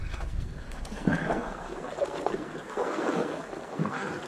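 Trout stream water rippling and splashing in uneven swells.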